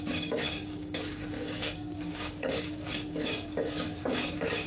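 Wooden spatula stirring and scraping whole spices (dried red chillies, coriander and cumin seeds, peppercorns) that are dry-roasting in a metal kadai, the seeds skittering across the bare metal in repeated irregular strokes.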